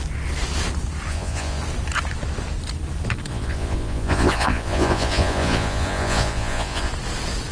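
Handling noises as a yellow bass is pulled up through a hole in the ice: scattered light clicks and crunches, with one sharp knock just before four and a half seconds in, over a low steady rumble.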